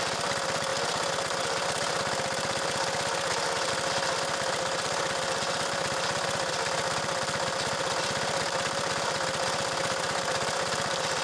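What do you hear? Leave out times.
Small engine of a miniature-railway speeder running steadily as the car travels along the track.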